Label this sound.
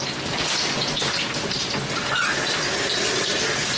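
frying food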